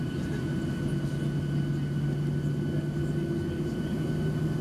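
Cabin noise of a Boeing 737-700 on the ground with its CFM56-7 engines at idle: a steady, even hum with a low drone and thin high whines, unchanging throughout.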